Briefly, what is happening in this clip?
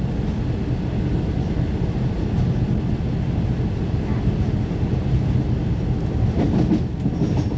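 Passenger-train wheels running over the rails at about 45 km/h on a mountain grade, heard from a coach window: a steady low rumble with irregular clacks from the rail joints.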